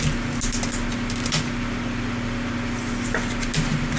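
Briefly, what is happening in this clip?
Light, scattered plastic clicks and scrapes as a trading card is slid into a rigid plastic toploader.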